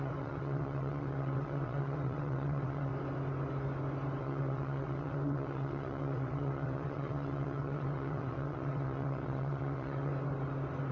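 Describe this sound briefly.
Window air conditioner running with a steady low hum.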